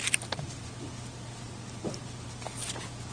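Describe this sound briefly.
Clear plastic wrapping being pulled and torn off a cardboard notebook box, crinkling in irregular bursts.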